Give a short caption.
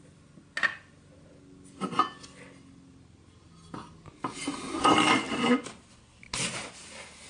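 Steel and plastic toy truck parts handled and set down on a countertop.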